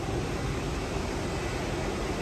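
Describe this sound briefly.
Steady engine running and rumble of an airport apron shuttle bus.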